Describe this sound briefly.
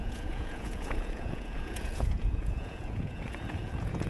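Focus Jam2 e-mountain bike riding down a dirt trail: the tyres rumble over the ground and wind buffets the action-camera microphone, with scattered sharp clicks and rattles from the bike.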